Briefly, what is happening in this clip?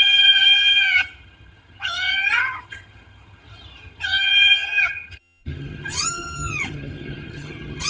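Kittens meowing, one after another.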